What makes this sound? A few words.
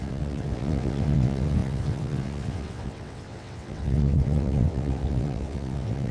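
rain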